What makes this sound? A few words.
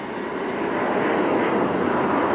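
jet aircraft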